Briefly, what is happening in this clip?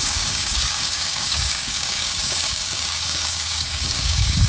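Whole fish frying in hot oil in a shallow iron pan over a wood fire, a steady sizzle throughout, with occasional low rumbles.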